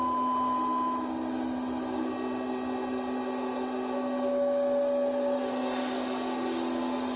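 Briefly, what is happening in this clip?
Speech that has been played back into a room and re-recorded many times over, dissolved into the room's own resonant frequencies. A steady low hum runs under ringing tones that swell and fade in the uneven rhythm of the lost words; no words can be made out.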